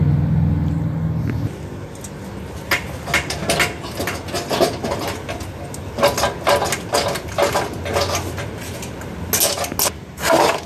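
Metal clinks and knocks as a car's gearbox is pulled back off the engine and lowered, with a low hum for the first couple of seconds. The loudest cluster of knocks comes near the end.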